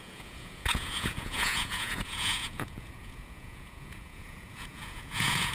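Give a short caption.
Steady rushing noise of breaking surf and wind, heard through a GoPro Hero 2, with several short spells of louder rustling and sharp knocks.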